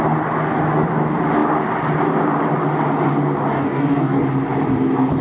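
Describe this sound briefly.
Avro Lancaster's Rolls-Royce Merlin engines running steadily, first heard from inside the rear gun turret in flight as a deep steady rumble.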